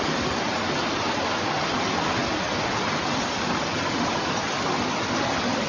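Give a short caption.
Heavy hail pelting down on paving and terrace, a loud, steady hiss of countless hailstones striking.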